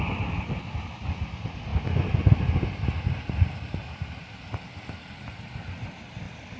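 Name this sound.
waterfall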